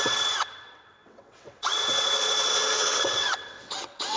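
Cordless drill driving screws through a metal bracket into a heavy timber stair tread. It runs at a steady speed and stops shortly after the start, then runs again for about a second and a half. A couple of short bursts follow, and it spins up once more near the end.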